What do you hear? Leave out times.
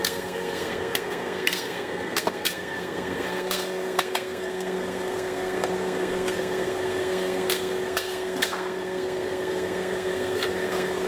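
A metal spatula striking a wok during stir-frying of noodles: many sharp, irregular metallic clanks over a steady hum.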